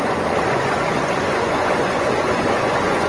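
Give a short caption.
Shallow mountain stream running over rocks and pebbles: a steady rushing and babbling of water.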